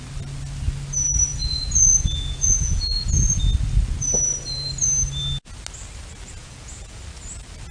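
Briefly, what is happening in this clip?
Small songbirds chirping.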